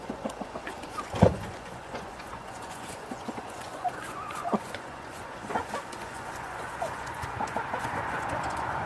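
Hens clucking softly, with scattered short calls and many small clicks. One sharp knock about a second in is the loudest sound.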